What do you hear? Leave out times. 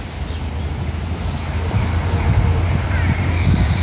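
Small birds chirping here and there in the background over a steady low rumble.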